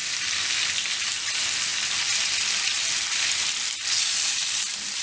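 Marinated chicken pieces sizzling steadily in butter and oil in a grill pan over a medium flame as they are turned over with a fork.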